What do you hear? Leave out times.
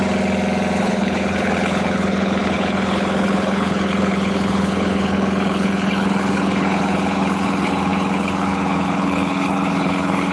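John Deere farm tractor's engine running at a steady low speed, a constant drone whose pitch hardly changes.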